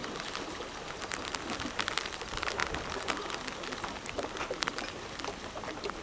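Light, irregular patter of water: many small drops and splashes, steady without any single loud event.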